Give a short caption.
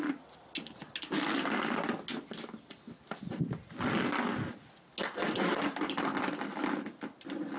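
A frustrated dog scratching and knocking at something.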